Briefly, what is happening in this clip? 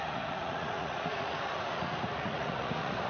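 Large football stadium crowd making a steady din.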